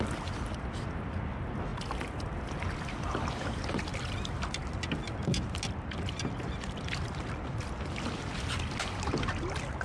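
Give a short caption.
Steady wind and water noise around a fishing kayak.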